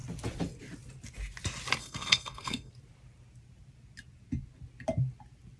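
Crinkly rustling and crackling for about three seconds as gloved hands pick up a bottle of jojoba oil, then a few light clicks and two soft knocks as it is tipped to pour into a glass measuring cup.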